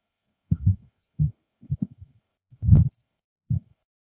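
A marker writing on a whiteboard, heard over a video-call microphone as about five short, dull knocks with silence between them, one sharper click among them about three seconds in.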